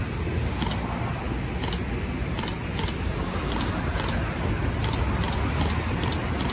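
Steady rumble of an approaching Taiwan Railways local electric train mixed with town traffic noise. Light ticks come faster and faster as the train nears.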